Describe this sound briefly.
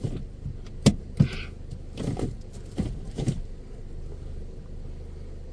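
A vehicle's engine idling with a steady low rumble.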